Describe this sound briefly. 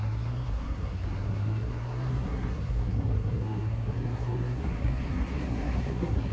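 Ram pickup truck engine running under way.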